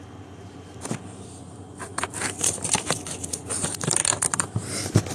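Phone handling noise: a run of clicks, rubs and scratchy knocks as the phone is moved and shifted against the microphone. It starts about half a second in, with the loudest rub a little past the middle.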